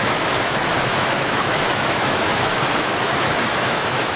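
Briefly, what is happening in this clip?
Water rushing and splashing down a shallow cascade over rock ledges. It is a steady, unbroken rush that keeps an even level throughout.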